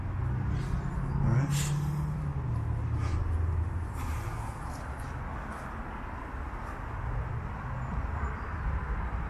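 Low hum of a motor vehicle's engine over outdoor background noise, dropping in pitch about two seconds in, with a sharp click about one and a half seconds in.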